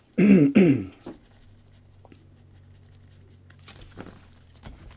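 A man's brief two-part vocal sound, falling in pitch, about half a second in. After it come faint light clicks and rustles of a stack of trading cards being thumbed through in gloved hands.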